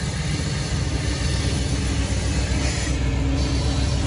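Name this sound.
train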